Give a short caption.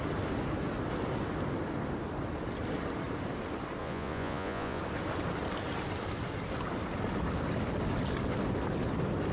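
Ocean surf: waves breaking and washing up the beach in a steady rush that swells and eases.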